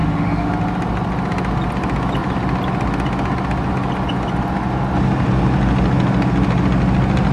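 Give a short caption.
Engines of a column of M4 Sherman tanks running steadily, a deep rumble from the film's soundtrack.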